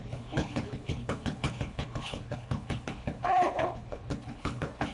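A rapid series of sharp knocks, about five a second, beginning about half a second in, with a brief high voice about three and a half seconds in.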